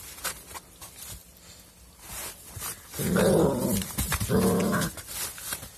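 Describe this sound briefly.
Young puppies play-fighting, growling in short bursts.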